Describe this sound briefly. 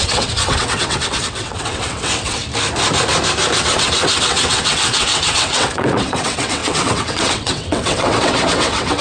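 Sandpaper scuffing the plastic bumper around the mesh opening in rapid back-and-forth strokes.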